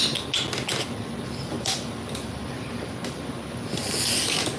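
A few short, light clicks in the first two seconds, then quiet room tone with a soft rustle near the end.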